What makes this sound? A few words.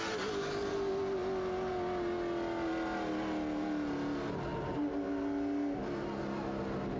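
race car engine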